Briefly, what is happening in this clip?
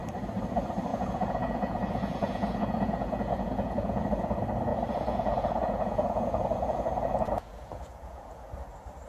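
Electric passenger train running along the line: a steady rumble of wheels on rails with irregular clicks over the rail joints.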